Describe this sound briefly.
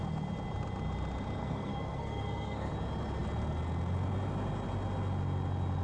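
Piper PA-28's piston engine and propeller heard from inside the cockpit while taxiing.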